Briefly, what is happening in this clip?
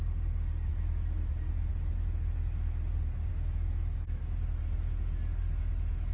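Corvette C6 Grand Sport's 6.2-litre LS3 V8 idling steadily, a deep even rumble heard from inside the cabin.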